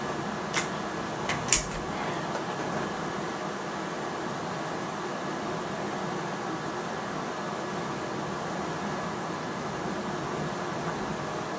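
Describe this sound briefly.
A steady mechanical hum throughout, broken by a few sharp clicks from handling a break-barrel air rifle.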